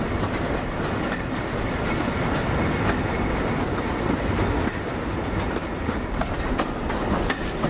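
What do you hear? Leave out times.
Heritage train's wooden wagons running over jointed track: steady rumble and rattle with clickety-clack of the wheels over the rail joints.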